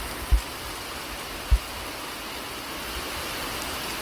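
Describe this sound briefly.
Heavy rain falling steadily, a constant hiss of downpour.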